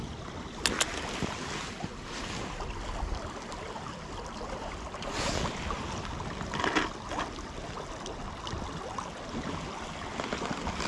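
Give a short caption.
Wind buffeting the microphone over flowing river water.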